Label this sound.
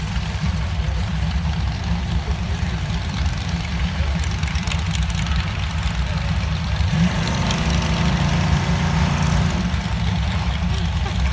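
car engine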